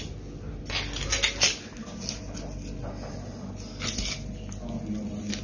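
Food being handled and cut by hand: a scatter of short sharp clicks and wet squishing over a low steady hum.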